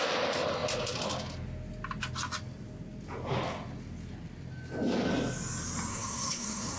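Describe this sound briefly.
Noveske Infidel Gen 4 AR-15 rifle in 5.56 firing a magazine of quick single shots, each one echoing off the concrete indoor range.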